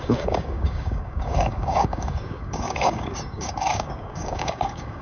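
Chef's knife slicing through crisp green bell pepper on a wooden chopping block: a series of irregular crunching cuts, with one sharp knock near the end.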